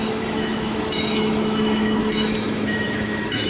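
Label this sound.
steam locomotive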